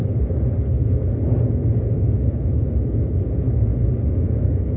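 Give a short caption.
Jet airliner on its takeoff roll, heard inside the cabin: the engines at takeoff power and the runway give a steady, loud low rumble.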